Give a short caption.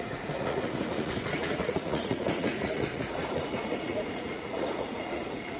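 JR Freight container train of Koki flat wagons rolling past, a loud steady rumble with the clickety-clack of wheels over rail joints.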